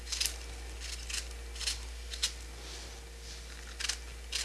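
Knife slicing fresh strawberries held in the hand: a series of short, crisp cuts about twice a second, over a steady low hum.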